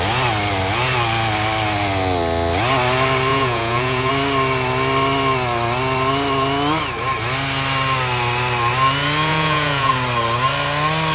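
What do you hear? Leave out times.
Two-stroke Stihl chainsaw cutting through firewood logs at full throttle.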